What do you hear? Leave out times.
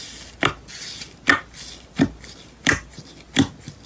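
Hands squeezing, poking and stretching slime: dense crackling and popping clicks, with bursts of sticky crunching as the slime is pulled and pressed.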